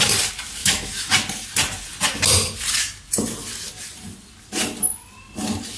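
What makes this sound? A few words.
scissors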